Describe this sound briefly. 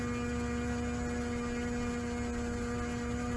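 Electric motor and propeller of a radio-controlled plane sitting on its launcher, running at low throttle with a faint steady hum.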